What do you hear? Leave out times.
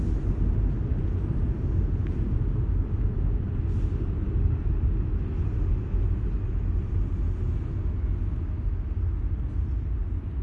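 Steady low rumble of outdoor background noise picked up by a phone's microphone, with no clear single event standing out.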